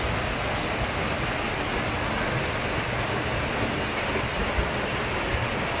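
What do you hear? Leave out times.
Waterfall and rocky mountain stream rushing, a steady noise of falling and tumbling water.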